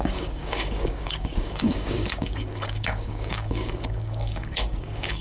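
Close-miked chewing and wet mouth smacks of a person eating rice and egg curry, with two sharp clicks, one about two and a half seconds in and another near the end.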